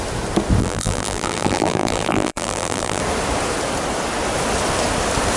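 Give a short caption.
Knocks, clicks and rustling from someone shifting about in a camouflage-net hide and handling a shotgun, over steady wind noise. The sounds come in two clusters.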